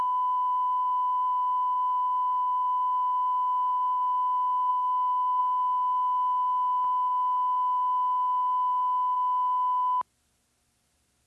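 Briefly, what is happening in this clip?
Broadcast line-up tone: a steady 1 kHz reference tone that accompanies SMPTE colour bars for setting audio levels.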